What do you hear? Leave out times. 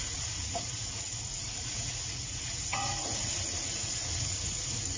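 Diced onion sizzling in hot oil in a wok, a steady hiss, while a wooden spatula stirs it around the pan.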